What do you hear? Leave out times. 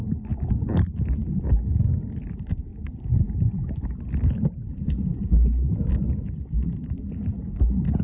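Muffled low rumbling and gurgling of water against a camera microphone held underwater, with many scattered clicks and crackles.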